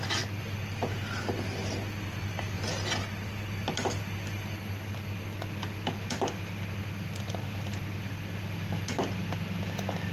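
A plastic ladle stirring milk in a metal pot, knocking against the side of the pot about six times, over a steady low hum that drops near the end.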